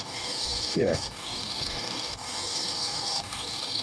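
Rasping, rubbing strokes, about one a second, with a short falling tone about a second in.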